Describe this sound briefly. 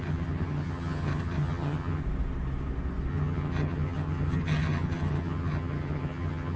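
Steady road and engine noise of a car in motion, a low rumble with a few brief knocks.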